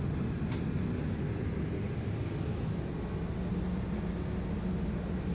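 Steady low hum of an RV's air conditioning running, with two faint clicks, about half a second in and near the end.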